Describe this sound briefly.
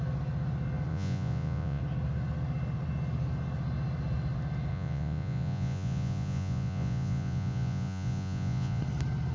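Diesel passenger locomotive idling at a steady engine speed, a constant low drone that does not rise or fall.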